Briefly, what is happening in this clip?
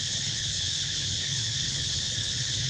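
Loud, steady chorus of insects buzzing in the trees, unbroken throughout, over a low steady hum.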